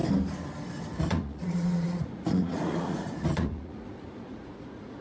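Automatic screen-printing press cycling while laying down a double layer of pink ink: a run of sharp mechanical clunks at uneven intervals, with a motor running briefly between them. After about three and a half seconds it settles to a quieter steady machine hum.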